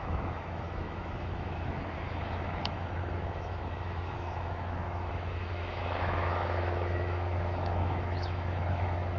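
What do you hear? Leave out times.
Airbus A320 jet engines at taxi power: a steady low hum with a whine of several steady tones, growing louder as the airliner rolls closer.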